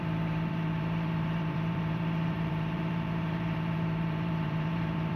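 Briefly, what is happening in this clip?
Engine of a small passenger boat running steadily underway, heard from on board as a constant loud hum at an unchanging pitch.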